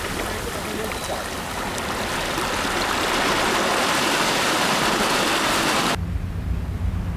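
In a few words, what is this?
wind and water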